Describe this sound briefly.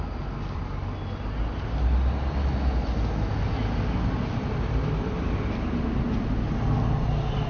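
Street traffic.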